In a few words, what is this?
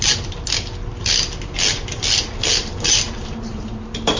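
ratchet wrench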